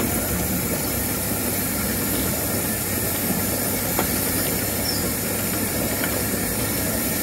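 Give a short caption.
O gauge model goods train running along the layout's track: a faint steady rumble and hiss with a few light clicks of wheels over rail joints.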